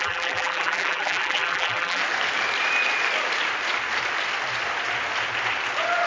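Audience applauding, starting at once and holding steady.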